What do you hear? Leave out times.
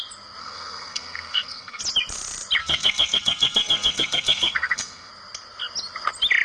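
Caged budgerigars chattering as a flock. Scattered high chirps come first.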